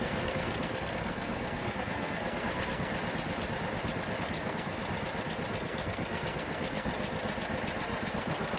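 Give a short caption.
John Deere Model B two-cylinder engine running.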